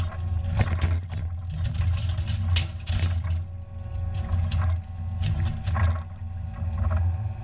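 Excavator's diesel engine running steadily, heard from inside the cab, with the hydraulics whining and changing pitch as the timber grab works. Branches crack and knock several times as the grab closes on and lifts a load of cut brush.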